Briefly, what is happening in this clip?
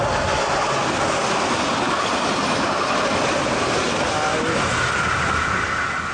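Narrow-gauge diesel train passing close by and fading away as it recedes, with wind on the microphone.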